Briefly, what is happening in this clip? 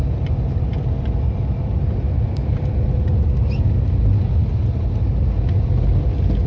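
Car driving on a snow-covered road, heard from inside the cabin: a steady low rumble of engine and tyres, with scattered light clicks.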